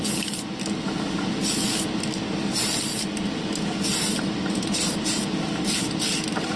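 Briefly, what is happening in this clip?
Tamiya aerosol spray can hissing in many short bursts and a few longer passes as paint is sprayed onto a plastic scale model, over a steady low hum.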